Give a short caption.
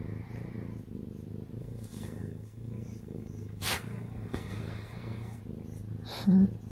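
Domestic cat purring steadily while being stroked, with the purr breaking briefly between breaths a few times. A couple of sharp clicks sound over it.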